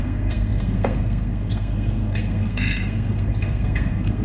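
Cutlery clinking and scraping on plates while eating, scattered light clicks every half second or so, over a steady low hum of room noise.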